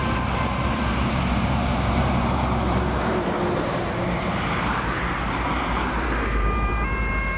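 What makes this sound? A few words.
ambulance siren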